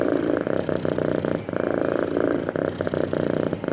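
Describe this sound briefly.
Domestic cat purring steadily up close.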